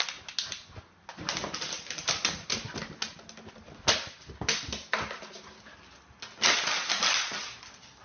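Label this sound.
plastic bottle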